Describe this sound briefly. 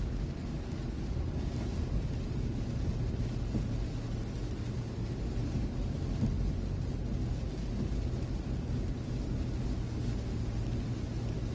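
Steady low rumble of a car driving in the rain on a wet road, heard from inside the cabin: engine, tyre and rain noise blended into one even roar.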